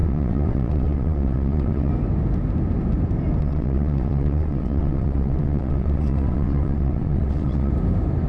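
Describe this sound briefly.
Airliner noise during take-off: a steady, even rumble of engines and rushing air with a faint constant whine.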